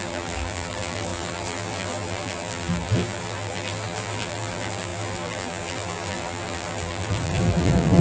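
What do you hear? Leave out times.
Steady rain falling.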